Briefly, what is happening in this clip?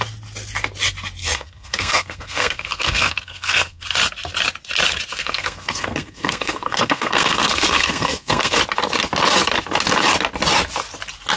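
Coffee-dyed craft paper being cut and torn to size: a long run of short, rasping paper strokes.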